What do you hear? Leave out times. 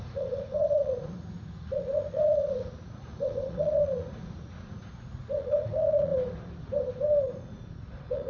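Spotted dove cooing.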